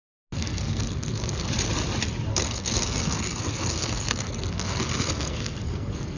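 Clear plastic produce bag around a bunch of pak choy crinkling as it is handled, over a steady low rumble; the sound starts suddenly about half a second in.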